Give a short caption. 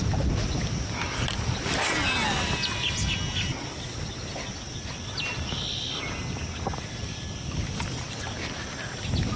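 Outdoor ambience from a small fishing boat on a lake: faint water and wind noise with a few short bird chirps and a faint steady high whine.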